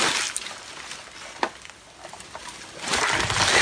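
Bubble wrap and plastic packaging rustling as a heavy object is handled in it, with one light click about one and a half seconds in and a quiet stretch in the middle.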